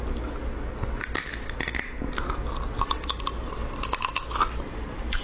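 Close-up mouth sounds of biting and chewing raw lobster meat, with many short, irregular wet clicks, over a steady low hum.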